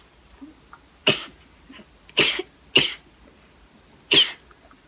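A woman coughing four times while eating, short sharp coughs spread over about three seconds, as food catches in her throat.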